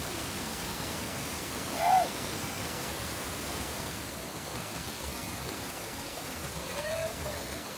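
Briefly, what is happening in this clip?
Steady rushing of a flooded waterfall and fast-running river.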